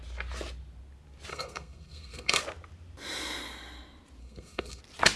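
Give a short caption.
Sheets of paper being handled and flipped over: intermittent rustling with two sharp paper snaps, over a steady low hum.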